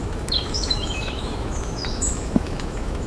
Soundscapes > Nature
Forest. Birds. Rain. Light rain
Birds, Forest, Rain